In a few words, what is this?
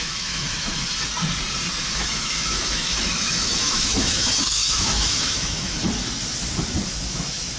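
steam train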